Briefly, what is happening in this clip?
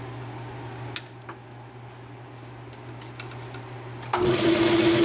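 Craftsman/Atlas 618 metal lathe running with a steady low hum.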